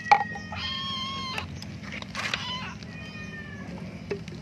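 A young kitten meowing repeatedly in drawn-out, slightly falling calls while held wet for a flea bath, with a few sharp clicks between the calls.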